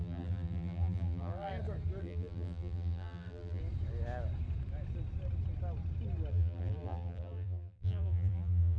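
Low, steady engine rumble of classic cars idling and creeping past at walking pace, a C1 Corvette nearest, under people talking. The sound breaks off for an instant about eight seconds in, then the rumble carries on.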